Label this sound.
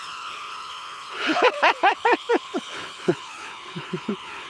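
drone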